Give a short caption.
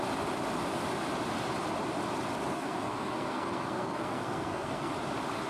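Steady rush of surf breaking and washing along a beach.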